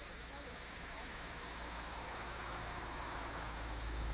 Yangjin Highway, 陽明山國家公園 - In the gazebo next to the road
National park entrance, In the gazebo next to the road, Insects sounds, Traffic Sound
Sony PCM D50+ Soundman OKM II
New Taipei City, Taiwan